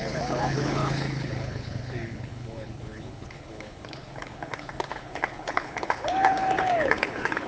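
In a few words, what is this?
motorcycle, crowd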